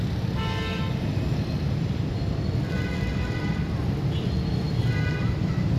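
Diesel locomotive horn sounding three blasts, a short one and then two of about a second each, each made of several tones at once. They sit over a steady low rumble, which is the loudest sound.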